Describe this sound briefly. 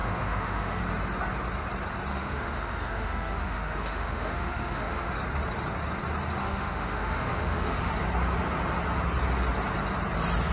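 Diesel engines of long-distance coaches running and manoeuvring at low speed.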